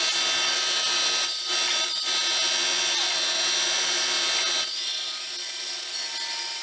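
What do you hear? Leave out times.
A few light clicks.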